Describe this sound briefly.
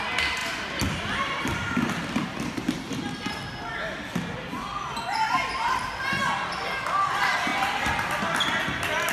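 A basketball bouncing repeatedly on a gym's hardwood floor during play, with voices of players and spectators calling out, all echoing in a large gymnasium.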